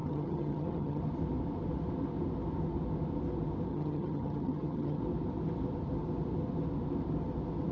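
Steady cabin noise of an Airbus A320-family jet airliner in cruise, a constant deep rumble of engines and rushing air with a faint hum in it.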